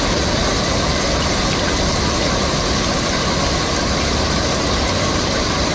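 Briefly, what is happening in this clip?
Steady outdoor ambient noise: a low, even rumble with a faint hiss above it, and no distinct events.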